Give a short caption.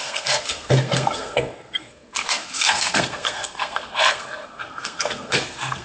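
Irregular plastic clicks, taps and light rattles of a Lenovo ThinkPad X230T keyboard being handled, reconnected and pressed down into place in the laptop's top case.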